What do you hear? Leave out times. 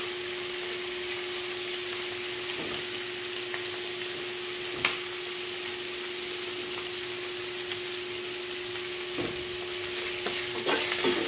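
Milkfish pieces cooking in coconut milk in a pan on a gas burner, giving a steady sizzling hiss over a steady hum.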